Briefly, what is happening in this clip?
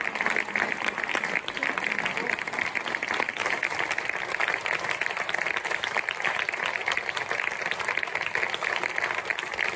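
Theatre audience applauding, dense steady clapping from many hands.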